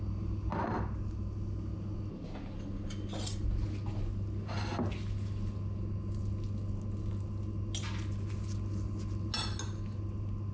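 White ceramic plate set down on a kitchen countertop with a knock about half a second in, then a metal fork and spoon clinking and scraping against the plate a few times, loudest near the end. A steady low hum runs underneath.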